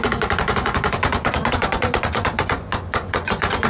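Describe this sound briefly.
Metal spatulas rapidly chopping and scraping ice cream on a rolled-ice-cream cold plate: a fast clatter of metal on metal.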